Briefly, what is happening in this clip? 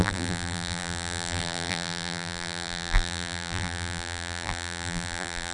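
Torrential typhoon rain pouring onto a wet street and pavement: a steady hiss with many sharp close drips and splats. A few low rumbles come and go.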